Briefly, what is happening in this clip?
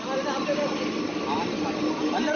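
Indistinct men's voices talking over a steady low mechanical hum.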